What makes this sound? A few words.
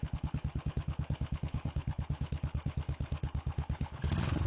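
motorcycle exhaust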